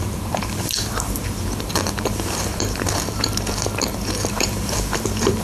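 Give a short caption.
Close-miked chewing of a mouthful of Caesar salad: wet crunching and mouth clicks.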